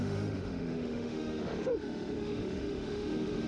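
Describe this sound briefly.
ATV engine running under way, its pitch rising and falling several times as the throttle is opened and eased.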